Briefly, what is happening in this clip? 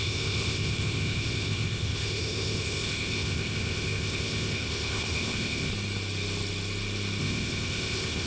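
Cat-powered tractor's diesel engine running steadily as it pulls a cultivator through the soil, heard from inside the cab.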